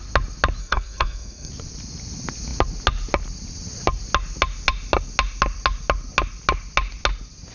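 Knife blade cutting into hard, dry wood to carve a notch, giving a quick run of sharp clicks at about three a second that stops about three-quarters of the way through, with a few fainter ones after.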